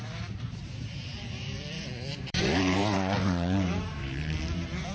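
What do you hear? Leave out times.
Motocross bikes revving hard on the track, their engine notes climbing and dropping over and over with throttle and gear changes as bikes pass one after another.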